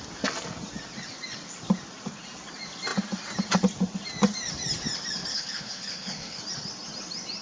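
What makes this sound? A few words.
birds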